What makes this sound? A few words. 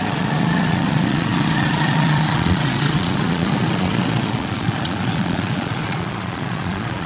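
vehicle engine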